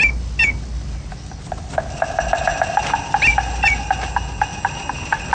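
Animal calls: a pair of short, sharply falling chirps near the start and again about three and a half seconds in, over a fast, uneven run of clicking, pitched notes that begins about two seconds in.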